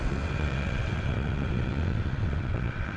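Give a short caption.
Moped riding along a street: wind buffeting the microphone in a heavy rumble over the small engine's steady running, with a steady high whine throughout.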